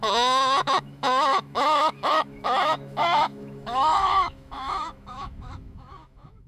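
Domestic hen cackling: a quick run of a dozen or so pitched calls, the first few long and loud, then shorter and fainter until they stop near the end.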